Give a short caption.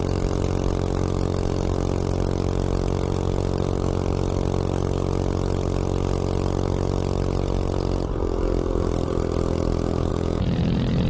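179cc single-cylinder snowblower engine on a Coleman CC100X mini bike running hard at about 40 mph with no exhaust pipe fitted, over wind and road noise. The engine note shifts abruptly a few times.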